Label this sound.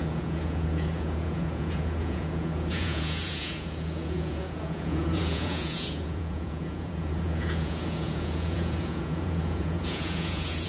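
air blow gun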